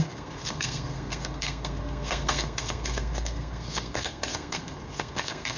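A deck of tarot cards shuffled by hand, overhand style: a string of quick, irregular card flicks and taps.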